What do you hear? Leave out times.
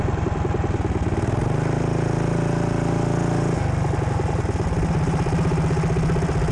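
Modified Predator 212 single-cylinder four-stroke engine on a Mega Moto 212 mini bike, ridden under way. It runs loudly and steadily, its pitch climbing and dropping back several times as the throttle is opened and eased off.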